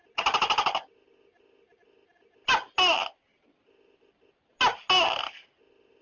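Tokay gecko calling: a quick rattling chuckle about half a second in, then two "to-kay" calls about two seconds apart, each a short note followed by a longer one that falls in pitch.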